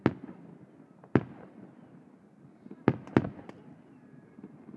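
Aerial firework shells bursting overhead: four loud, echoing bangs, two of them close together about three seconds in, with fainter pops between.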